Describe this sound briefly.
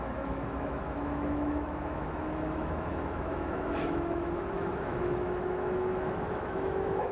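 JR 213 series electric train accelerating away from a station, heard from the driver's cab: a steady running rumble with a motor whine that rises slowly in pitch as it gathers speed.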